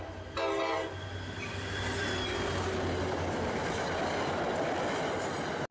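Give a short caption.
Train horn blasts.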